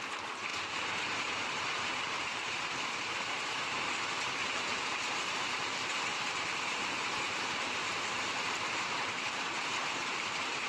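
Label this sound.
rain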